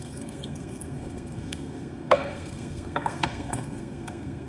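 Wooden cutting board, kitchen knife and garlic cloves being set down on the kitchen counter: a handful of light knocks and clicks. The loudest, about two seconds in, has a short metallic ring; a quick cluster follows about a second later.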